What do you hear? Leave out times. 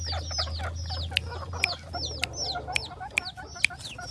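A hybrid junglefowl-type decoy rooster clucking now and then, with a few short lower calls.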